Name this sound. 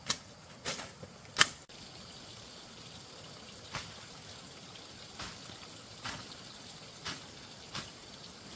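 knocking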